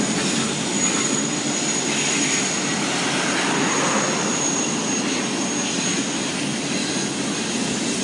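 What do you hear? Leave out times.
CP Rail double-stack container freight train rolling past on a curve: the steady running noise of the cars on the rails.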